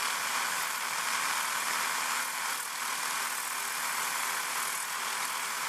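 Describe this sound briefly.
Air pump blowing a steady rushing jet of air through a ratchet wrench's drive mechanism to clear dust out of it, with a faint steady hum underneath.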